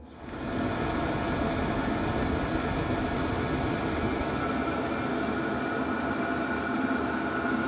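Chinese diesel air heater running through its start-up: a steady rushing hum of its fan and burner comes up sharply about half a second in and then holds, as the heater fires up to temperature.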